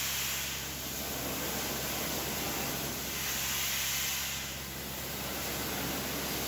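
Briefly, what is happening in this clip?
Shotcrete sprayed from a hose nozzle onto steel reinforcing mesh: a steady rushing hiss over the low hum of the pumping machinery.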